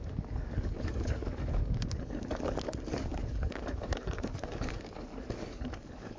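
Mountain bike riding down a singletrack: wind buffeting the microphone with a heavy rumble, over the clatter of the tyres and bike rattling and knocking on the uneven trail.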